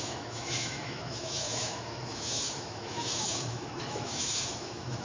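A broom sweeping a concrete floor: rhythmic swishing strokes, about one a second.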